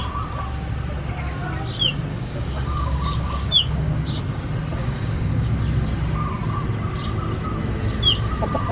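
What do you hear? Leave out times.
Chickens clucking.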